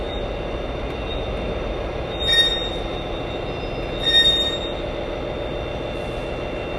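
A train running on the track, a steady rumble, with two short high squeals about two and a half and four and a half seconds in.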